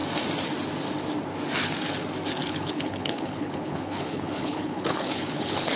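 Soft, scattered crinkling of plastic instant-noodle wrappers being handled, over a steady background hiss.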